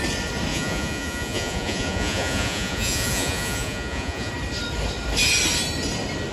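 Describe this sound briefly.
Freight train of autorack cars rolling past, a steady heavy rumble of wheels on rail. Brief high wheel squeals break through a few times.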